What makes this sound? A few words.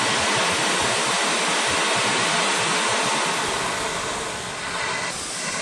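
steam jet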